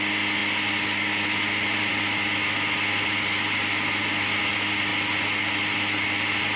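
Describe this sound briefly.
Homemade tin-can oil centrifuge spinning in a bucket at about 6500 rpm, running steadily at speed with a constant hum and a high whine.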